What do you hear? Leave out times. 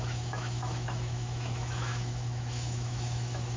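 A spatula stirring rice and mixed vegetables in a skillet, giving a few faint light taps and scrapes, over a steady low hum.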